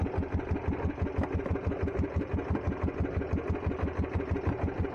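Small fishing boat's engine running steadily at sea, with an even, fast putter of about six beats a second.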